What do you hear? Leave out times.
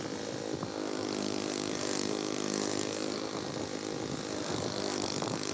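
Walk-behind gas lawn mower engine running steadily while mowing tall grass, heard faintly.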